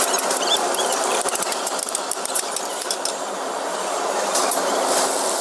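Steel leaf-spring leaves clinking and clattering against each other and the press jig as they are handled, a quick run of light metallic clicks in the first few seconds, over a steady workshop machine noise.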